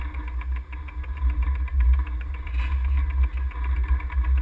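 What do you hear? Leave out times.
Wind rumbling on the microphone of a camera mounted on a moving bicycle on a dirt road, over the steady running of a tracked excavator's diesel engine.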